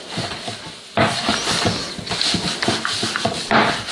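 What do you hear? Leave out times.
Wooden rolling pin rolling out pizza dough on a floured wooden board: irregular knocks and clatter of wood on wood over a rolling, scraping rustle.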